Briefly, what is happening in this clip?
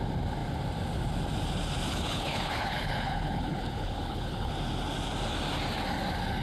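Vehicle traffic in the rain.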